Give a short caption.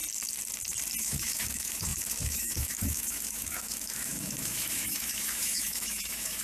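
Halved boiled eggs sizzling in a little hot oil in a nonstick pan, a steady crackling hiss that flares up in spells as the pieces are turned over with a spatula.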